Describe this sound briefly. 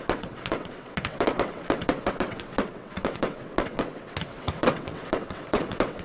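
Wolff Vuurwerk "Blue Night Fire" F2 compound firework battery firing.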